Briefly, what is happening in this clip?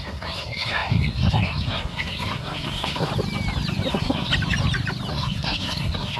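A flock of free-range native chickens clucking.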